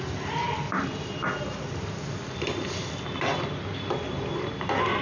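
Steel spoon stirring penne in a saucepan of water, clinking against the metal pot about six times at uneven intervals.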